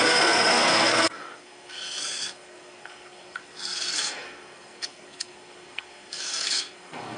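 A milling machine runs with its end cutter plunging into a wooden pistol grip, then stops abruptly after about a second. Three separate strokes of a small round file rasp across the edge of the wooden grip, about two seconds apart, with a few light clicks between them.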